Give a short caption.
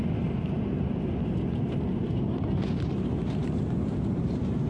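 Steady low rumble of an Airbus A330-300's cabin in cruise, the engine and airflow noise heard from a passenger seat.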